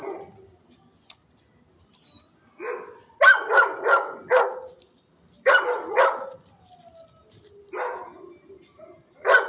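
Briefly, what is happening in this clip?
Dogs barking in quick runs of two to five barks.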